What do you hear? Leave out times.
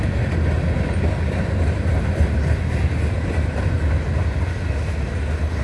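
Norfolk Southern freight train's covered hopper cars rolling steadily past with a continuous low rumble of steel wheels on rail.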